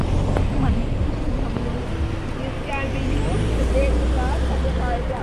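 Car engine rumble with road traffic going by; the low rumble grows louder over the second half as a vehicle approaches. Faint voices talk over it.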